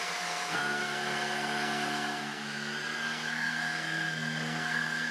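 Shark Rotator NV340 bagless upright vacuum cleaner switched on, its motor spinning up over about a second to a steady high whine with a rushing airflow hiss, then running steadily as it is pushed over carpet.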